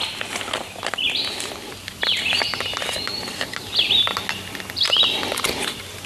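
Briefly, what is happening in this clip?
Birds singing in the surrounding trees, with scattered plastic clicks and knocks from a hose flush mixer and its solution bottle being handled and screwed together.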